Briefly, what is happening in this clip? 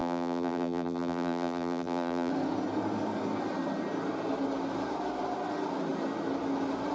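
1978 Hoover Junior Deluxe upright vacuum cleaner running steadily with its 350-watt motor while pushed back and forth over a shaggy carpet, making the Hoover growl. It runs well for a 39-year-old machine, though probably not as smoothly as when new.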